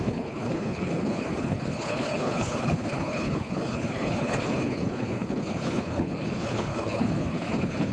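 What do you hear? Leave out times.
Diesel High Speed Train with a Class 43 power car passing close by: a steady, loud rumble of engine and wheels on the rails, with a faint high whine and scattered clicks as the coaches roll past.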